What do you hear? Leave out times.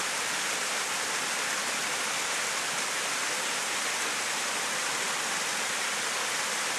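Steady rush of falling water from a mountain stream and waterfall in a rocky gorge.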